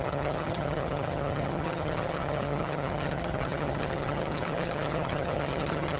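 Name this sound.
ATV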